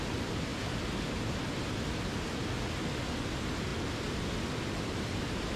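Mountain stream water rushing steadily over rocks, loud and close.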